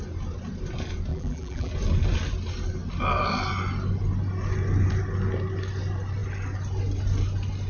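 A vehicle's engine running steadily, a constant low hum heard from inside the cab. A brief pitched sound comes about three seconds in.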